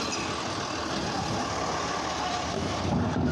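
Automated side-loader garbage truck running while its hydraulic arm empties a wheeled trash cart into the hopper and sets it back down, with a louder low rumble near the end.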